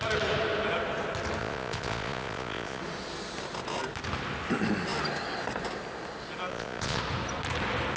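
A basketball bouncing, with scattered sharp thuds on a hardwood court, echoing in a large sports hall.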